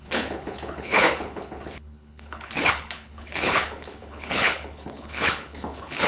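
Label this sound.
carving gouge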